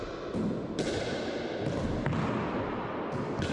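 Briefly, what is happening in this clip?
Pickleball rally.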